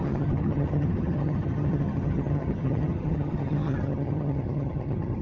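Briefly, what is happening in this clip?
Royal Enfield single-cylinder motorcycle engine running under way, with a rapid low pulsing and wind rush over the microphone.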